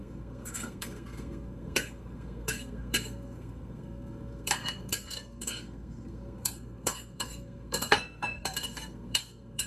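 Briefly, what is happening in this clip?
Metal spoon scraping and knocking against a ceramic bowl as chopped onion is scraped out of it: a run of irregular clinks and scrapes.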